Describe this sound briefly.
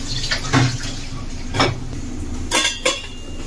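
A few metal clinks over a steady background.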